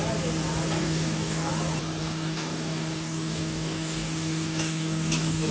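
Food sizzling on a large round flat-top griddle as cooks scrape and turn fried rice with metal spatulas, over a steady kitchen hum.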